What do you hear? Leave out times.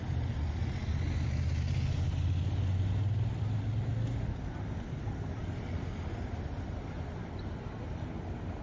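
Street traffic: a car drives past close by.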